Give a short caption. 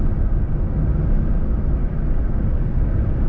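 Car driving on a highway: steady road and wind noise heavy in the low end.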